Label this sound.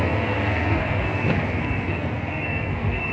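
truck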